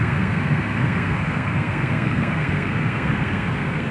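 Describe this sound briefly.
Turbofan engines of taxiing airliners at taxi power. First a JAL Embraer E170 with a steady high whine over its jet noise.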